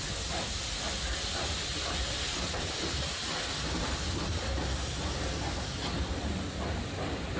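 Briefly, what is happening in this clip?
Steam-hauled train heard from a carriage window as it pulls out of a station and gathers speed: steam hissing from the locomotive over the rapid clickety-clack of wheels on the rails.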